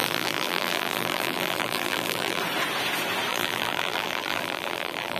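Children's roller coaster train running along its steel track overhead: a loud, steady rumble of wheels on rail, easing slightly near the end as the cars move away.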